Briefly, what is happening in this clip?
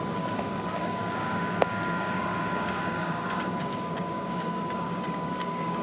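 Steady drone of a ship's machinery heard on the bridge.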